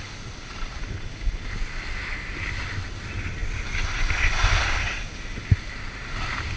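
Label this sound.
skis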